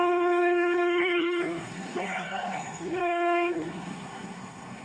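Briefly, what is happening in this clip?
Indian electric locomotive's air horn.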